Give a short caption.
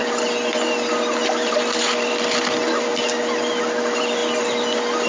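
Handling of a large plastic noodle tub and wooden chopsticks poking and stirring instant noodles soaking in water.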